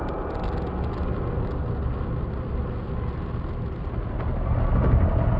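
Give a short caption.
Cinematic sound-design percussion from the Heavyocity Damage Uncharted 88 Kontakt instrument, played from a keyboard.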